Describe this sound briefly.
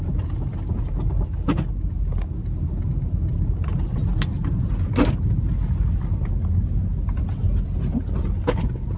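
Inside the cabin of an almost 20-year-old Honda driving through snow: a steady low engine and road rumble.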